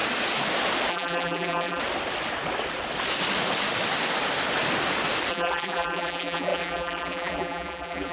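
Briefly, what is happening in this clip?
Ocean surf breaking on the shore in slow surges.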